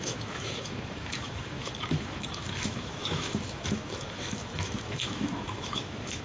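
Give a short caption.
Mouth sounds of a person eating rice and curry by hand, picked up by a clip-on microphone: chewing and wet lip smacks with scattered sharp clicks.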